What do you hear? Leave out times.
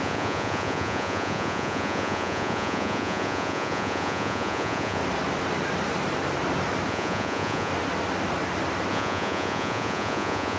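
Steady background noise of a large hall with no speech: an even hiss over a faint low hum.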